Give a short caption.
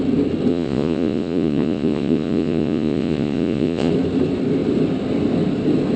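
Go-kart running around a track at speed: a steady, muffled running noise with no clear engine note, and a few faint clicks.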